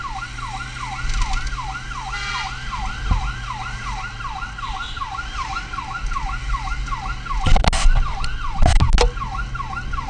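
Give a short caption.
Emergency vehicle siren on a fast yelp.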